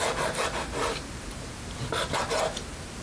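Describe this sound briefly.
Chef's knife cutting raw chicken breast and slab bacon on a bamboo cutting board: short runs of quick slicing strokes and taps on the wood.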